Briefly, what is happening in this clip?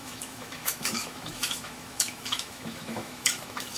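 Close-miked chewing of a cheese-sauce-covered, Hot Cheetos-crusted fried turkey leg.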